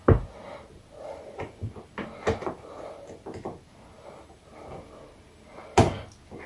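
Scattered light plastic clicks and knocks as a replacement heat-exchanger solenoid valve is worked by hand into its housing on a Bosch dishwasher, with a sharper knock about two-thirds of the way through.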